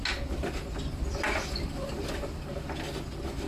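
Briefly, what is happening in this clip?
Large cat exercise wheel turning slowly under a walking cat, giving a few short, sharp clicks over a low steady hum.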